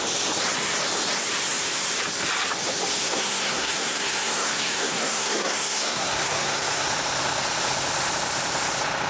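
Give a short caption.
Water jetting from a fire hose onto a fire engine: a loud, steady hiss of spray.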